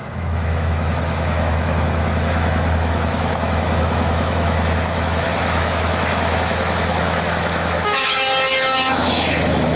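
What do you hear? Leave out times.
Scania R500 timber truck's V8 diesel engine running with a deep, steady note as the truck drives by loaded with logs.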